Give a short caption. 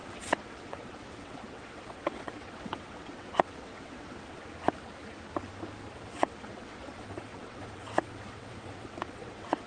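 A cleaver chopping a peeled potato on a wooden chopping block.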